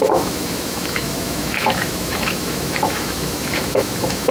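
Spatula tossing coleslaw of shredded cabbage, carrot and bacon in dressing in a glass bowl: irregular soft, wet crunches and scrapes, loudest near the start and again near the end.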